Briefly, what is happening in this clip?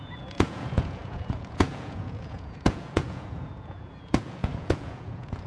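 Aerial fireworks shells bursting overhead: about a dozen sharp bangs in quick, irregular succession over a low rumble. Faint falling whistles sound between the bangs.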